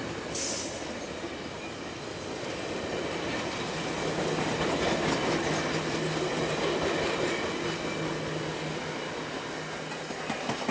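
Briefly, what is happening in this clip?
Rocky Mountaineer passenger coaches rolling past on steel wheels: a steady rumble that swells and eases as the cars go by.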